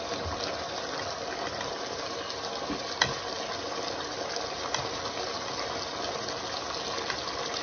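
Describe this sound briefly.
Keema and chopped carrots frying in a nonstick pan, a steady sizzle. A few sharp knocks of the spatula against the pan.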